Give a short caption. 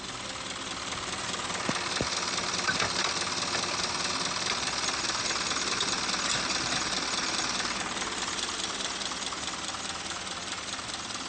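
Isuzu Elf truck's engine idling steadily, heard close with the cab tilted forward over it.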